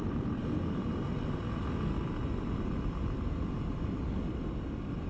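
Honda XRE 190's single-cylinder engine running steadily while the motorcycle cruises at road speed, under heavy wind buffeting on the camera microphone.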